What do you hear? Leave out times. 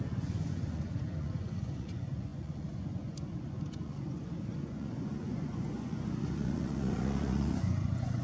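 Steady low rumble of passing road traffic with faint voices in the background.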